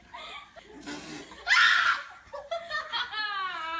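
Young women laughing in bursts, loudest about two seconds in, ending in a long wavering laugh that falls in pitch.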